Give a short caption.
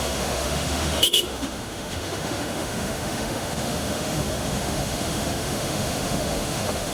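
Fast river water rushing over rocks, with four-wheel-drive vehicles driving through it.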